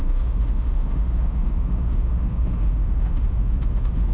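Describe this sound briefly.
Steady low rumble of a car driving along a suburban road, with a few faint clicks.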